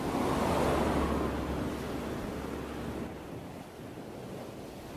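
Wind rushing over the microphone of a moving car, over a low steady drone of the road. The rush swells about half a second in and again near the end.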